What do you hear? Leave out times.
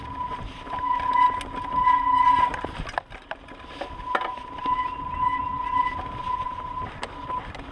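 Mountain bike ridden over a dirt and leaf-covered singletrack: wind rushing over the microphone and tyres rolling on dirt, with scattered knocks and rattles from the bike.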